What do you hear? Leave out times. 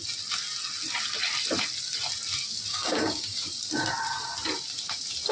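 Tempering of mustard seeds, cumin, fennel, crushed garlic-ginger-chilli and curry leaves sizzling in hot ghee in a stainless steel kadhai, with a steady hiss.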